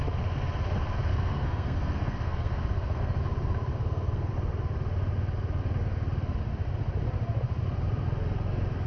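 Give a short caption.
Motorcycle engine running steadily, a constant low rumble with a rushing noise over it.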